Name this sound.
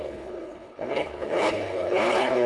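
car exhaust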